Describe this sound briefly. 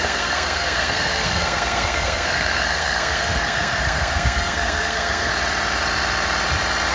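Toyota 2GR-FE 3.5-litre V6 engine running steadily during coolant bleeding, with air being purged from the cooling system through the bleeder hose.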